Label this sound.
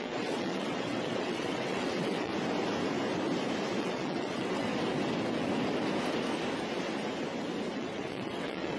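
sea water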